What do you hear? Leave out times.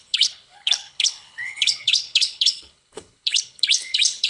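Bar-winged prinia (ciblek) singing.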